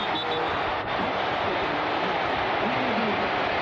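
A stadium crowd cheering after a touchdown, heard through a TV broadcast, steady and loud, with faint voices mixed in.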